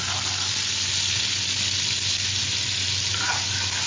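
Wet green paste of coriander, garlic, ginger and peppers sizzling loudly in hot oil in a large aluminium pot, a steady hiss. It is this loud because the water in the paste is hitting the oil.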